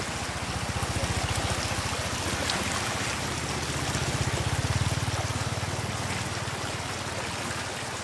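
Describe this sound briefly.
Shallow floodwater running fast over a road, a steady rushing and trickling.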